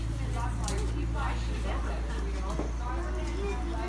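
Indistinct voices talking in the background over a steady low hum.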